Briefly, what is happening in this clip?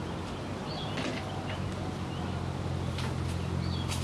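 Thin plastic water-bottle pot crinkling and crackling as an adenium's root ball is worked out of it.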